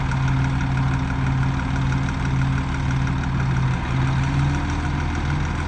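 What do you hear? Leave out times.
Heavy diesel engine of construction machinery running steadily.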